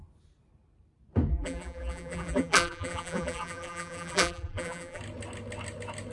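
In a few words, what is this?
sewing machine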